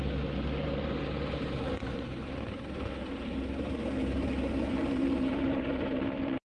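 Helicopter flying overhead, a steady loud drone of engine and rotor. It cuts off suddenly near the end.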